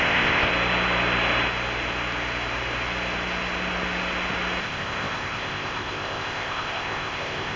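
Steady hiss and low mains hum of an open radio voice link with no voice on it. The hiss eases slightly about one and a half seconds in.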